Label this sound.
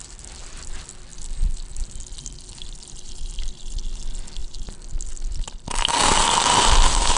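caramel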